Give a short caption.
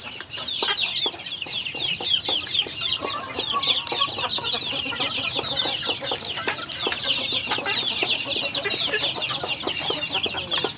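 A flock of young chickens peeping nonstop in many short, high, falling chirps while they feed, with lots of sharp pecking ticks.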